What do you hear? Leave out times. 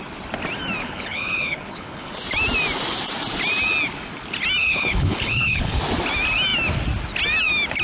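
Variable oystercatchers piping.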